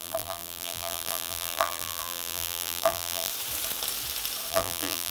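Vegetables frying and sizzling in oil in a frying pan while a utensil chops and stirs them, knocking sharply against the pan a few times at uneven intervals.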